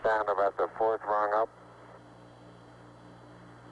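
A man's voice over the Apollo 11 air-to-ground radio link, a few short words in the first second and a half. After that only a steady low hum and faint hiss of the radio channel.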